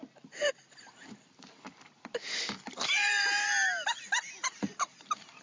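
A person's high-pitched scream, about a second long, starting a little after two and a half seconds in, followed by several short yelps. Just before it there is a brief rush of noise.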